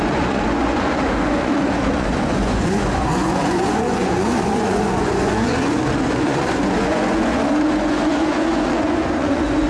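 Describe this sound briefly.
Several race car engines running hard together.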